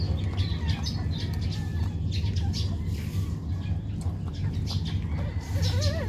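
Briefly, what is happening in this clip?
Newborn Shih Tzu puppies nursing, with many faint, short high squeaks and clicks over a steady low hum.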